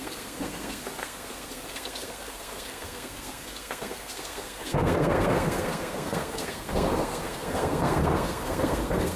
Lightning & Thunder
Some cool thunderstorm sounds I recorded from my appartment window.